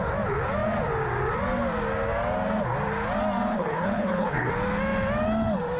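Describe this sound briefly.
Impulse RC Alien 6S FPV quadcopter's brushless motors whining, the pitch rising and falling constantly with the throttle.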